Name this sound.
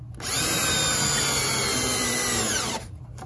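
drill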